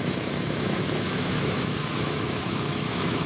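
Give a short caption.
Boeing B-17's four Wright R-1820 Cyclone nine-cylinder radial engines and propellers running steadily at taxiing power, a continuous deep engine rumble.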